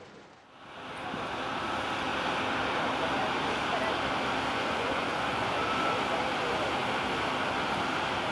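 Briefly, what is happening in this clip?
Large cruise ship moving slowly into a canal lock: a steady low hum from her engines over the rush of churned water, with faint voices in the background.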